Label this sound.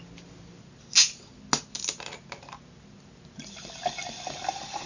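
water pouring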